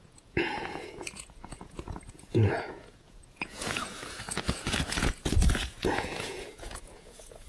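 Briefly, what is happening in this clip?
Irregular close-up handling noise: rustling of clothing and gear with scrapes and knocks from hands working about an inflatable boat.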